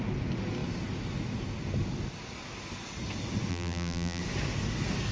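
Car driving slowly, heard from inside the cabin: a steady low rumble of engine and tyres on the road, dipping briefly a little over two seconds in.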